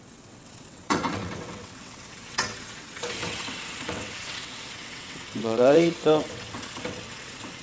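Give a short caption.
Pork matambre sizzling in its fat on a hot griddle plate fresh from the oven, as it is lifted and turned with a fork.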